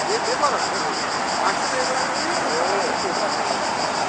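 A chorus of insects chirping high in the trees in a fast, even rhythm, over the steady noise of street traffic.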